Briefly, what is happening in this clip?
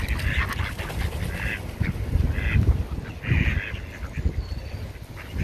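Mallard ducks and Canada geese calling around a flock of goslings.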